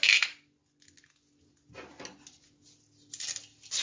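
Clear adhesive tape being pulled off and pressed around a rubber glove on the neck of a glass carboy, with crackling and a few sharp clicks. Scissors snip the tape near the end. This is the sealing of a glove airlock on a fermenting bottle.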